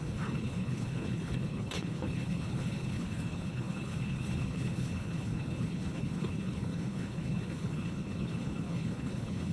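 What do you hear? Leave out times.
Steady cabin hum of a parked Airbus A320-200: a low rumble of air and machinery with a thin, steady high tone.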